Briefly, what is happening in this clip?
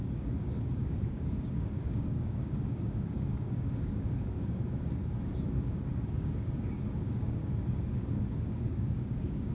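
Steady low rumble of an Airbus airliner's cabin in flight: jet engine and airflow noise heard from a passenger seat, even and unchanging.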